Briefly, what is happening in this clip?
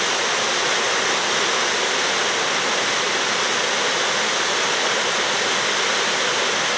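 Water pouring down a partly frozen waterfall and through its icy stream, a steady rushing hiss.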